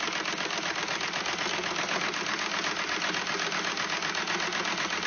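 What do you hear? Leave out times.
Hairbrush tufting machine running at speed: a fast, steady mechanical clatter as the tufting head punches bristle tufts into the brush base, over a steady hum.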